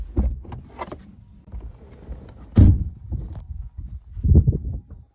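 Several dull, heavy thumps with lighter knocks and rustling between, the loudest about two and a half seconds in and just before the end.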